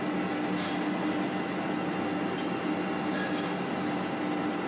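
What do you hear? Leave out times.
Steady machine hum with a few faint, soft ticks.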